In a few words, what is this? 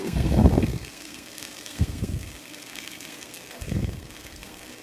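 frying food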